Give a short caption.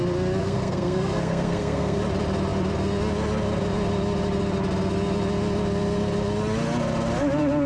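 Dune vehicle engine running continuously while driving over sand, its pitch rising and falling with the throttle.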